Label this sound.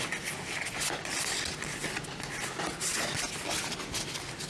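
card pack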